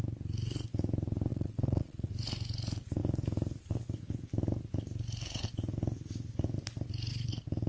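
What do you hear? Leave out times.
A serval purring: a continuous low rumble.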